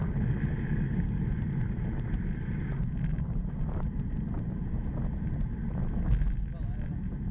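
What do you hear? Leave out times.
Wind rushing over a bicycle-mounted action camera's microphone during a downhill ride at about 30 km/h, heard as a steady low rumble.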